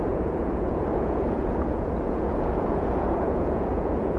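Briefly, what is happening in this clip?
Steady low rumble of wind on the microphone, mixed with the wash of surf breaking on the reef offshore.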